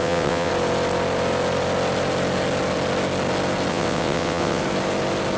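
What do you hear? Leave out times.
Twin-turbo LS1 V8 of a Pontiac Trans Am at full throttle, heard from inside the cabin.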